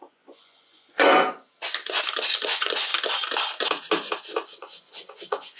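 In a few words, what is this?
brush scrubbing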